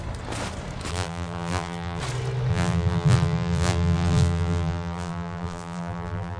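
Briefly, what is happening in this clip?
Footsteps and camera-handling clicks over a steady low hum of vehicle engines and traffic.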